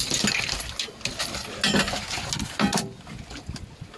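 Irregular sharp knocks and ticks on a small fishing boat, the two loudest about two and three seconds in, over a faint steady hiss of wind and water.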